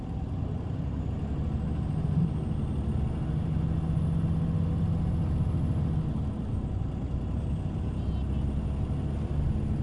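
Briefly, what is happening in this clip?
Scania OmniLink CL94UA city bus running: a steady low engine drone, with a faint high whine that rises and falls a few times.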